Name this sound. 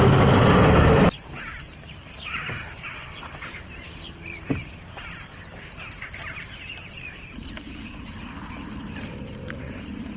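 ambience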